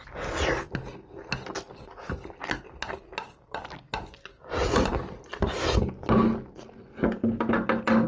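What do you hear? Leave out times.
A person eating spaghetti with chopsticks: chewing and slurping noodles, with chopsticks clicking against a ceramic plate.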